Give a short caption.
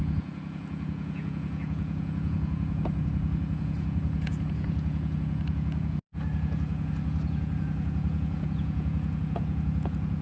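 A steady, low mechanical hum with a slow, even pulse, like an engine running.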